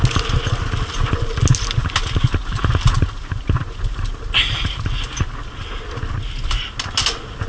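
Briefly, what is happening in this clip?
Mountain bike rolling downhill over loose gravel and stones: tyres crunching and the bike rattling, with irregular sharp knocks as it hits rocks, heard through a helmet-mounted action camera.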